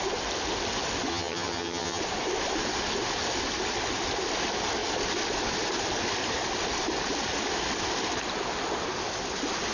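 River water rushing steadily over a rocky riffle.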